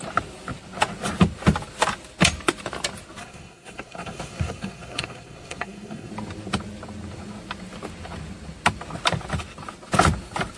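Clicks, taps and rattles of a car's plastic climate control panel being worked out of its dashboard housing by hand, with two louder knocks, one about two and a half seconds in and one near the end.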